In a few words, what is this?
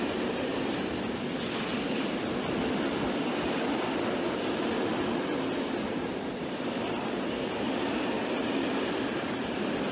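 freight train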